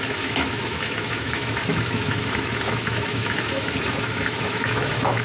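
Chicken pieces deep-frying in hot mustard oil in a kadai: a steady dense sizzle with scattered small pops, one louder pop about five seconds in.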